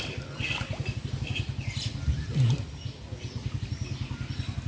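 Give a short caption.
A steady low engine note running with a rapid, even pulse, with birds chirping briefly and repeatedly over it.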